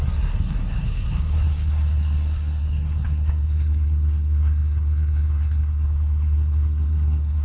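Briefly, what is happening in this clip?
A nearby engine idling steadily with a deep, even hum.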